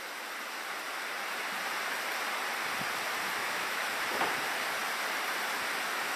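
Heavy rain on the barn roof: a steady, even rushing.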